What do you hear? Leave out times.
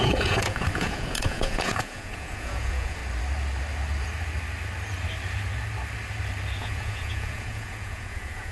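Steady rush of wind over the microphone of a camera mounted on a paraglider in flight.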